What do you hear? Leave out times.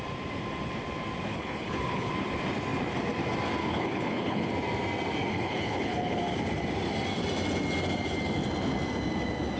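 CAF Urbos A35 low-floor tram approaching and passing on street track.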